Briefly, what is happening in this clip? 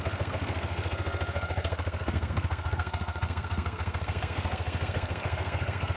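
1978 BMW R100S's air-cooled 980 cc flat-twin boxer engine idling steadily.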